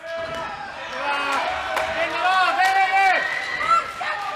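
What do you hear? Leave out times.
Voices shouting during a kickboxing bout, most likely cornermen and spectators, with sharp thuds of gloves and kicks landing between the shouts.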